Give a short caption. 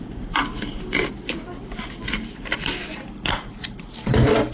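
Hard plastic clicks, snaps and knocks from handling a Midland LXT500 two-way radio as its back is opened and its battery pack is taken out.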